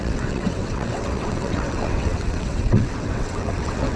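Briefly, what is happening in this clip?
Wind buffeting the microphone over water lapping against a small boat, a steady low rumble.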